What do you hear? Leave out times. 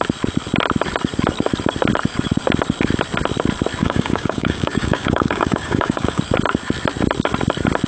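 A runner's footfalls on a dirt and gravel road, a fast, uneven train of steps, with the runner's breathing.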